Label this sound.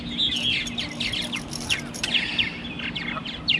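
birds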